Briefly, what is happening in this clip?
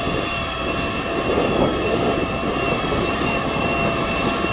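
Valmet 985 tractor's diesel engine running steadily under load as it pulls an offset disc harrow, with a steady high whine over the engine note.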